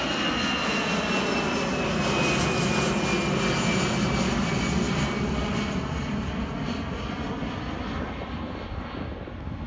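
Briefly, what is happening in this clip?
Airbus A320-200 jet airliner's twin turbofan engines at climb power as it passes overhead just after takeoff.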